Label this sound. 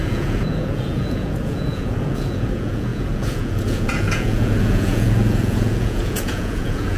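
traffic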